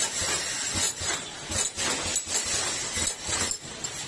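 Inline six-head PET jar foil sealing machine running: a steady hiss under a string of irregular knocks and clinks, a few a second, as the plastic jars jostle along the conveyor.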